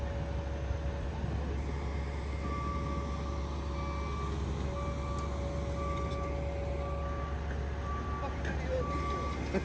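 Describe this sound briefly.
Diesel engine of a tracked drilling rig running steadily while it travels under remote control, with its travel alarm beeping at an even pace.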